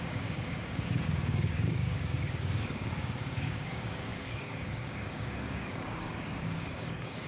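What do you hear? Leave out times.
Loud, continuous engine and road noise of a Phuket tuk tuk taxi heard from its open rear cabin while driving.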